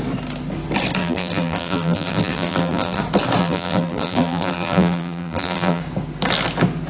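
Ratchet clicking as a hose clamp is tightened down onto a flexible blower tube: a run of sharp clicks, about two or three a second, uneven in spacing.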